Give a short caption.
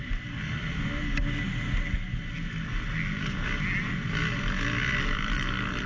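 2019 KTM SX-F 250 four-stroke single-cylinder motocross engine being ridden hard, the revs rising and falling as the throttle opens and closes, with wind noise on the microphone.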